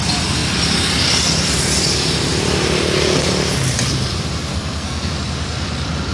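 Davenport diesel locomotive's engine running with a steady low rumble. A swell of hissing noise rises and fades from about a half to three and a half seconds in.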